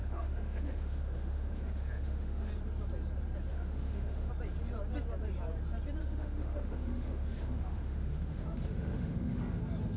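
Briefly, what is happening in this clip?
Vehicle engine and road noise heard from inside a moving vehicle.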